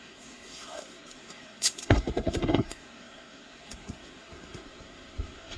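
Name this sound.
masking tape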